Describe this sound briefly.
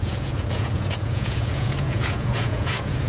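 Steady low traffic rumble, with irregular crackling and scraping as a crusty baguette is handled and cut by hands in plastic gloves.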